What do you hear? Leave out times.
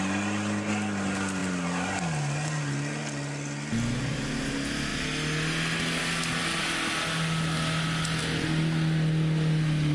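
Off-road 4x4 engines. First a nearby engine revs up and down in several swells.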